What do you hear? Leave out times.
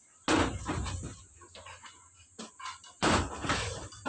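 Gloved punches landing on a hanging heavy bag.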